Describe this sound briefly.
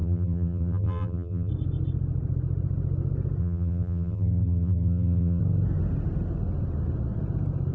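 Yamaha MT-07's parallel-twin engine running under way, rising in pitch several times as it accelerates through the gears and dropping back when the throttle closes, with steady cruising stretches between.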